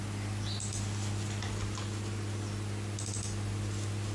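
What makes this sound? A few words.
computer mouse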